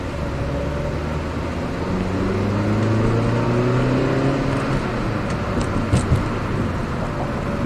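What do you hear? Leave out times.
Car engine heard from inside the cabin while driving.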